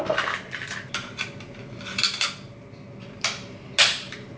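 Sharp metal clicks and clinks of a detachable blade being changed on Wahl dog-grooming clippers, a size 40 blade being fitted. The clicks come in a scattered series, loudest right at the start and again about four seconds in.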